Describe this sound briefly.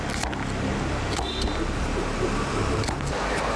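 Battered cubes of steamed quail egg sizzling in hot oil in a kadai, over a low steady rumble, with frequent irregular clinks and scrapes of a perforated steel slotted spoon against the pan as the pieces are turned.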